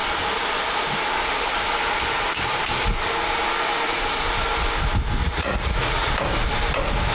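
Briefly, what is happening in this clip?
A blower runs with a steady whooshing hiss and faint hum.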